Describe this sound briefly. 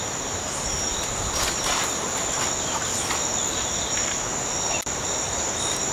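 Steady, high-pitched chorus of insects buzzing on without a break, with occasional faint footsteps and small clicks.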